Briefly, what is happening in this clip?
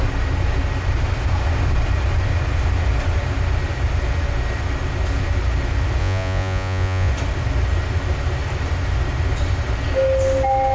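Cabin noise of a Yongin EverLine light-rail car at a station: a steady low rumble with a couple of faint clicks.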